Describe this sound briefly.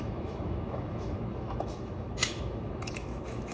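Scattered light clicks and clinks of kitchen utensils and dishes over a steady low hum.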